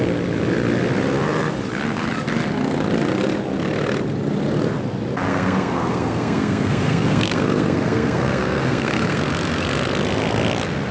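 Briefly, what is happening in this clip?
Several dirt bike engines racing together, with overlapping engine notes rising and falling as the riders rev up and back off around the dirt track.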